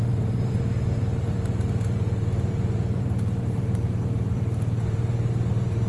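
A city transit bus cruising, heard from inside its cabin: a steady low engine drone with road noise. A thin steady whine runs over it.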